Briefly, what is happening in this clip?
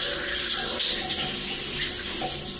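Shower spray running steadily, water pattering down in a small bathroom, with faint irregular ticks.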